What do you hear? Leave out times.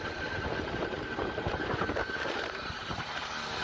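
Balkan 50 moped's 50 cc air-cooled two-stroke single running under way, heard from the saddle.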